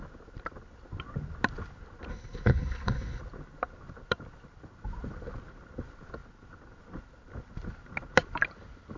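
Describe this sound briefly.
Water sloshing and slapping against the hull of a paddleboard as it is paddled, with irregular surges and short sharp splashes and knocks from the paddle strokes.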